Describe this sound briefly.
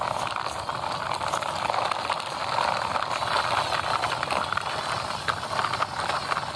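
Plastic toy cement mixer truck rolling over dry, cracked mud, its wheels and body rattling steadily.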